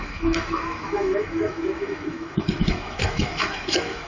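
Computer keyboard keystrokes: a single click, then a quick run of about eight clicks near the end.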